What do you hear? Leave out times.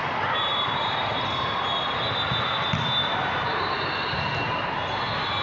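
Busy volleyball hall din: crowd chatter echoing through a large hall, with scattered thuds of volleyballs being hit and bouncing on the courts.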